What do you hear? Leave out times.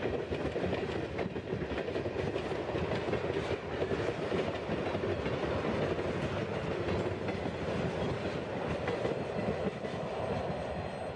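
Freight train's covered hoppers and tank cars rolling past.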